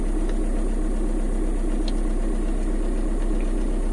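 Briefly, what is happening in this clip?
Safari vehicle's engine idling steadily, an even low drone.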